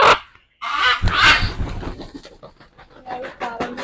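Large macaw giving loud, harsh screeches, the longest about a second in, then a quick run of wing beats as it takes off and flies to a perch.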